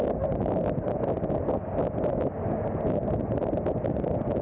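Storm wind buffeting the microphone on the open deck of a longline fishing boat: a loud, steady, rough rumble with scattered sharp ticks.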